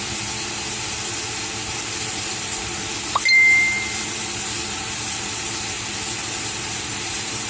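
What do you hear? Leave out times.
A steady mechanical hum, even and unchanging.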